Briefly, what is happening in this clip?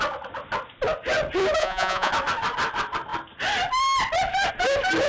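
A group of young people laughing hard in a small room.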